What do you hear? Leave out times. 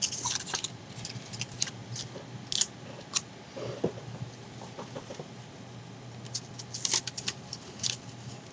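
Paper being handled and pressed together: irregular crinkles, rustles and light taps scattered through, over a faint steady low hum.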